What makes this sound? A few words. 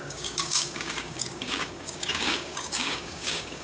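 chewing chips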